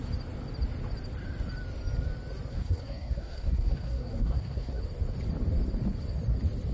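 Outdoor pasture ambience: a rough low rumble of wind on the microphone, with insects chirping faintly and a short, faint bird call about one and a half seconds in.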